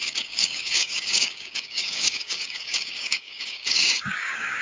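Aluminium foil crinkling and rustling in quick, crisp crackles as a foil-wrapped packet of rice is unwrapped by hand. The crackling stops about four seconds in, leaving a faint steady hiss.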